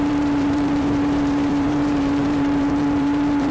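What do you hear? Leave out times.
Electric motor and propeller of a ParkZone T-28 RC plane, heard from a camera on board in flight: a steady whine over wind rush.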